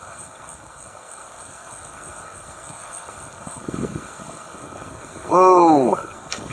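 A person's single drawn-out wordless exclamation, its pitch rising then falling, about five seconds in, against an otherwise quiet background.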